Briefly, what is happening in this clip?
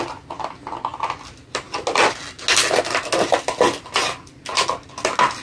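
A puppy chewing a crumpled plastic bottle: irregular crinkling and crackling of the plastic under its teeth, coming in quick clusters with short pauses.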